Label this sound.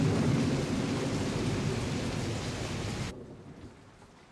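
thunderstorm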